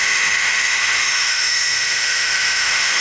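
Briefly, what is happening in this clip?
Small bench belt grinder running with the steel of a knife blade pressed against the belt, grinding with a steady hiss that changes character a few times.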